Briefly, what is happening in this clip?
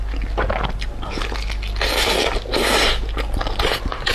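Close-miked biting and chewing of a soft vegetable sausage with a translucent casing, filled with glass noodles and mixed vegetables. It makes irregular wet clicks and light crunches, over a steady low hum.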